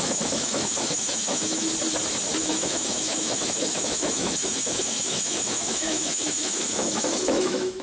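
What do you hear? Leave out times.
Homemade percussion instruments played together: shakers made from water jugs, cups and tubes rattling, sticks striking a pan.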